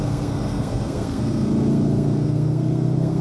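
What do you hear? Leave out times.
Golf VII R's turbocharged 2.0-litre four-cylinder engine heard from inside the cabin, running under way with tyre noise from the wet track.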